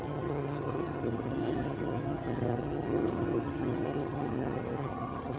street organ [orchestrion], with the sound of the church bells. EBU workshop
June 2010